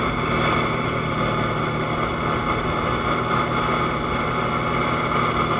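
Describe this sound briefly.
ATV engine running while riding.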